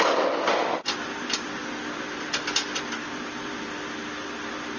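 Hurried footsteps in a stairwell for about a second, then a steady mechanical hum inside a lift car, with a few quick clicks about half-way through.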